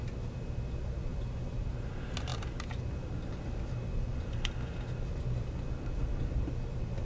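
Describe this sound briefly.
A few faint, sharp clicks and taps of a diecast model car and its plastic display base being handled, over a low steady room hum.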